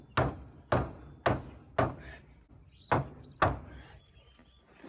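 Hammer blows driving a bolt up through a pilot hole into a treated-pine fascia beam: five sharp strikes about two a second, a short pause, then two more.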